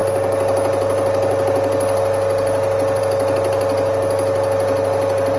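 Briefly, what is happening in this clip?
Soviet 1D601 benchtop metal lathe running steadily with a constant hum and whine from its motor and spinning chuck, while the cutter takes a light cut on a metal tube at a small feed so the machine isn't strained.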